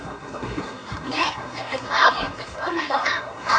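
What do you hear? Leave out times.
Children's voices and people talking over one another.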